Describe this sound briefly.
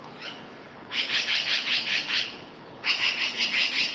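Black-billed magpies giving their harsh, rapid chattering alarm call in three bursts, mobbing a cat near their nest.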